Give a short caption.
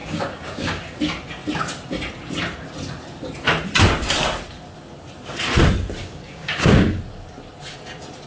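Knocks and clatters of things being handled around a stainless-steel sap-packaging machine.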